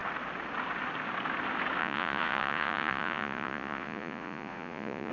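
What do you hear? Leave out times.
Molten steel tapping from an LD oxygen converter into a teeming ladle.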